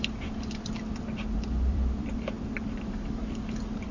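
A person chewing a spoonful of food close to the microphone: wet mouth noises, lip smacks and small clicks scattered through. A steady low hum runs underneath, and there is a soft low thump about two seconds in.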